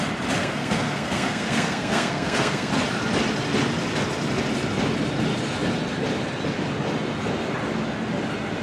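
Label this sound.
freight train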